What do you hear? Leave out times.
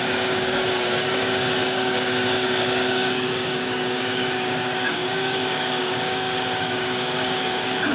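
Countertop blender motor running on a thick frozen-fruit smoothie.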